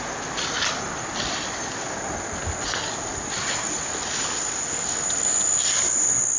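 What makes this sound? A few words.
insect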